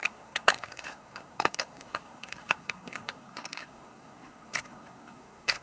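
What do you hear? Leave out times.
Sneaker sole pressing down on a model Ferrari toy car, the car's body and parts creaking and cracking under the weight in scattered sharp clicks.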